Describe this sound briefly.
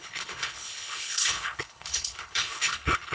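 Plastic clam-shell housing of a Dremel 3000 rotary tool being worked apart by hand: irregular clicks, knocks and short scrapes of hard plastic as the shell halves are pried and pulled loose.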